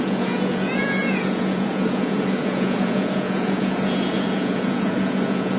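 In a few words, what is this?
ambience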